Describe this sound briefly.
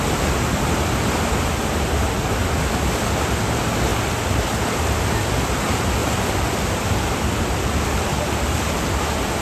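Steady rush of churning water in a river rapids ride's channel, even and unbroken.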